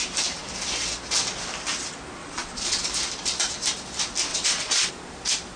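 Bible pages being turned and rustled: a string of short, irregular papery rustles, a few sharper than the rest.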